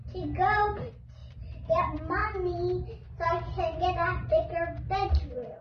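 A young girl singing, unaccompanied phrases with long held notes, over a steady low hum.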